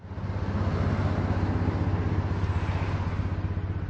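Motorcycle engine running steadily with a fast, even beat of firing pulses, starting abruptly right at the beginning.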